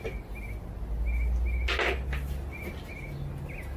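A single sharp click about halfway through, from the NEMA-style stepper motor and its cable being handled on the mini mill's Y axis. Under it are a low steady hum and faint short bird chirps repeated every second or so.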